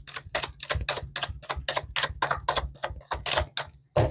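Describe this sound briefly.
A deck of tarot cards being shuffled.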